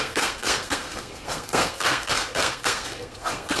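A deck of tarot cards being shuffled by hand: a steady run of short soft clicks and slaps of card on card, about two to three a second.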